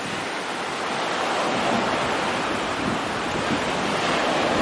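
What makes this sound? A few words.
ocean waves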